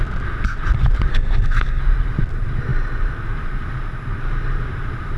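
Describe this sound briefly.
Inline skate wheels rolling on asphalt: a steady low rumble with many small clicks and knocks.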